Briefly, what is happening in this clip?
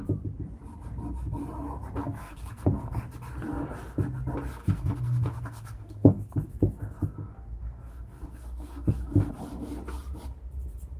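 Fingertips rubbing and smudging charcoal on drawing paper to blend it, a faint, irregular rubbing and scratching.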